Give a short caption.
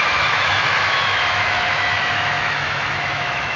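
Airbus Beluga (A300-600ST) running on its two GE CF6-80C2 turbofans as it rolls along the runway: a loud, steady jet roar with a high whine whose tones drift slowly down in pitch while the sound gradually gets quieter.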